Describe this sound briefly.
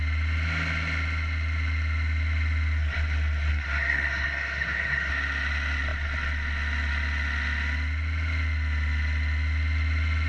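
Onboard sound of a sport motorcycle being ridden: the engine runs with a steady low drone and a thin high whine on top, shifting slightly in pitch a few times as the throttle changes.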